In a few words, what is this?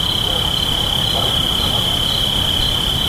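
insect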